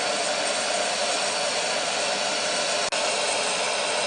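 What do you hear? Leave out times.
Turbine noise from a Dornier 328JET on the ramp: a steady jet rush and whine.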